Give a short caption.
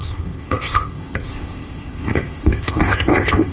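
Scattered light clinks and taps of utensils against a glass stand-mixer bowl of sweet potato pie filling, over a faint steady low hum.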